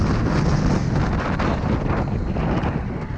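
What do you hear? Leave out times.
Motorcycle engine running at speed under heavy wind noise on the microphone.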